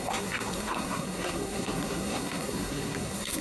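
A man chewing a mouthful of sandwich, faint, with a few soft clicks and crunches from his mouth, over a faint steady low hum.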